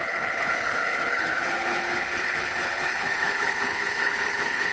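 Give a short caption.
MX 8x14 mini-lathe running with its metal change-gear train engaged, very noisy, the gear whine rising in pitch in two spells as the spindle speed is turned up from about 500 to about 2800 rpm. A steady high-pitched whine runs underneath, which the owner thinks comes from the motor's PWM three-phase controller.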